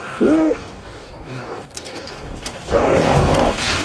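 A man's distressed vocal sounds: a short, wavering moan about half a second in, then a rough, rasping groan about a second long near the end.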